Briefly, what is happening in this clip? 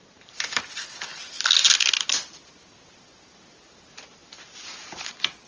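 Paper rustling and crinkling in short irregular bursts as envelopes and old book pages are handled and shuffled.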